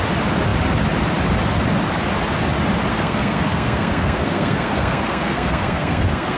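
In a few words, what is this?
river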